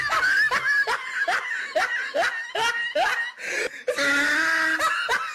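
A person laughing in a quick run of short 'ha' pulses. About three and a half seconds in, it gives way to a long, loud held cry.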